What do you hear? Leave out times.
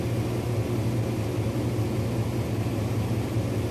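Vehicle engine idling with a steady low hum.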